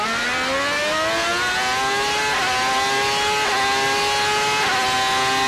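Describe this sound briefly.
Onboard sound of a 1995 Ferrari 412T2 Formula 1 car's 3.0-litre V12 at full throttle.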